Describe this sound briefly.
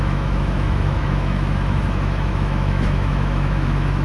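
Small crane truck's engine running steadily, driving the hydraulics of a Unic mini crane as its control levers are worked and the boom is raised; the low drone shifts a few times.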